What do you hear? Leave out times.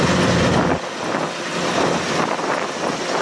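Kubota DC-105X crawler rice combine harvester running steadily as it cuts and threshes, its diesel engine mixed with the rattle of the harvesting machinery.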